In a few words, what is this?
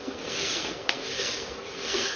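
insects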